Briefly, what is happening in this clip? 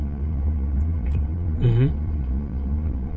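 Steady low hum of a car heard from inside the cabin.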